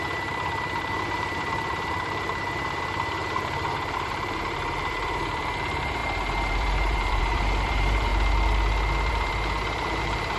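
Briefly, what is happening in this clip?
Single-cylinder Dongfeng diesel engine on an asphalt-cutting road saw, running steadily.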